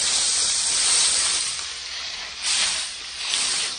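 Dry sugarcane stalks and leaves rustling as they are gathered and bundled by hand, over a steady high hiss, with a few louder surges near the end.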